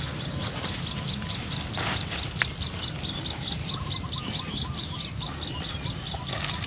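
A bird calling a rapid run of short, high, even chirps, about four or five a second, with a lower twittering phrase about halfway through. Soft rustling of lotus leaves being unwrapped, and one sharp click about two and a half seconds in.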